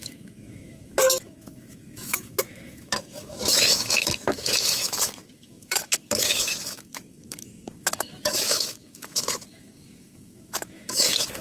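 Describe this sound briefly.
Metal spatula scraping and clinking against a steel wok as cooked crab pieces are stirred and scooped, in short irregular strokes with pauses between them.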